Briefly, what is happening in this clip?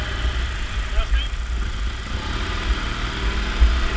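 Motorcycle engine running at low speed, a steady low rumble throughout.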